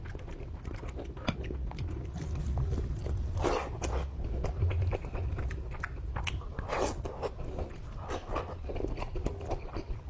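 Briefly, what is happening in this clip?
Close-miked eating sounds: a person chewing mouthfuls of rice and chicken curry eaten by hand, with frequent irregular wet mouth clicks and squelches.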